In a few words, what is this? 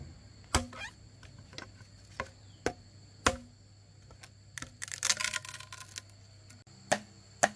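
chopping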